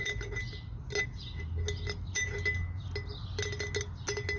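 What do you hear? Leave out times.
Willow twigs being snipped with scissors over a glass mason jar.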